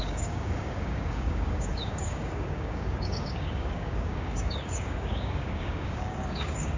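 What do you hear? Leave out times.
Outdoor ambience: a steady low rumble.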